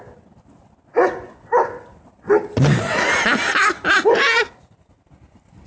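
Young dog barking while playing in snow: a sharp bark at the start, single barks about one and two seconds later, then a rapid run of barks for about two seconds before it goes quiet.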